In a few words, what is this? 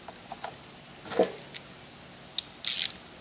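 ratchet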